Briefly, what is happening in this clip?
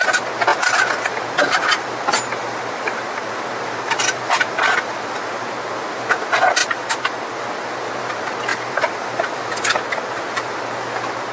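Handling noise from a hunting rifle and its composite stock: scattered light metallic clicks and taps in small bunches as the barreled action is fitted back into the stock.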